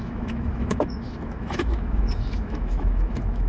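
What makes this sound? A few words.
hand tool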